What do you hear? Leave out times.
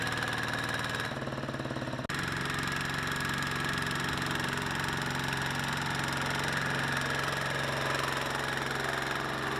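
Single-cylinder diesel engines of two-wheel walking tractors running steadily under load, hauling trailers through deep mud.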